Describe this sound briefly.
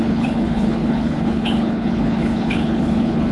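A steady low hum of the grooming room, with faint, irregular light ticks of a comb working through a Yorkshire Terrier's matted tail hair.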